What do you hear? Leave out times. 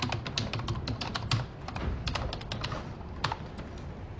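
Computer keyboard being typed on.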